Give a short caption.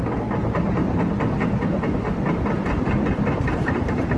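Hitachi tracked excavator's diesel engine running steadily, with a fast, even clatter through most of the stretch, over the rush of flowing river water.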